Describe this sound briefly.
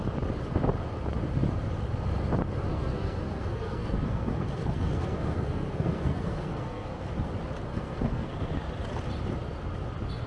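Motor scooter running slowly through street traffic, with wind rumbling on the microphone.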